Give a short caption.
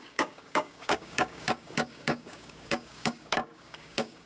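Hammer blows in quick runs of several strikes, with short pauses between the runs.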